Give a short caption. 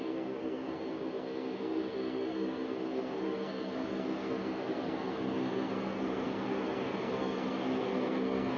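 Horizon Air turboprop airliner's engines and propellers running steadily as it taxis in after landing: a drone with several steady pitched tones and a faint high whine, getting steadily louder as the plane comes closer.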